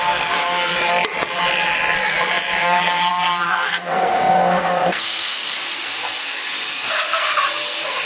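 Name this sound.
power saw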